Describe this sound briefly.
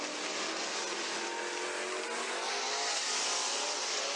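Street stock race cars running hard around an oval. Several engines sound at once, rising and falling in pitch as the cars speed up and pass.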